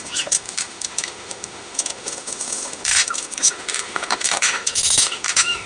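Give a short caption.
Metal parts of a washing machine motor clicking and clinking on a concrete floor as the motor is taken apart by hand: bolts, nuts and housing pieces knocked and set down, with a few louder knocks.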